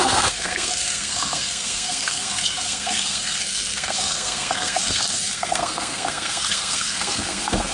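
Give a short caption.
Tap water running into a plastic bowl as long-grain rice is rinsed by hand, with splashing.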